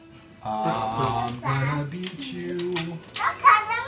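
A low man's voice humming a tune in held, stepped notes for about two and a half seconds, followed near the end by a few sharp clicks, the loudest just before the end.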